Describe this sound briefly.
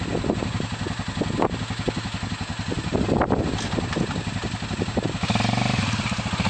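Suzuki King Quad ATV's single-cylinder engine pulsing at low revs.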